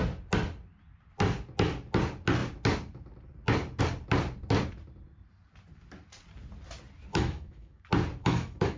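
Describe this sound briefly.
Rubber mallet striking a wooden beehive deep-super box, knocking its joints together to make them fit. About sixteen sharp knocks come in quick groups of up to five, with short pauses between groups.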